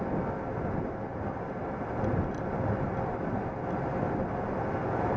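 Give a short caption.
Steady drone of a truck's engine and tyres on the highway, heard from inside the cab while cruising at speed.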